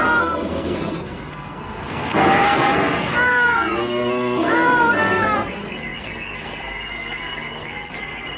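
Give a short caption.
Giant-monster cries from a 1960s kaiju film soundtrack: repeated high, screeching calls that bend up and down in pitch.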